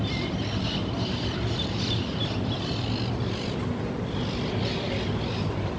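Steady low droning hum under outdoor suburban ambience, the background 'Hum' at low intensity as the recordist calls it, with birds chirping faintly over it.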